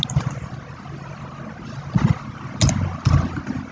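Clicks and light knocks of a computer keyboard and mouse as spreadsheet cells are moved and text is typed: a quick cluster of clicks at the start, then three separate knocks in the second half.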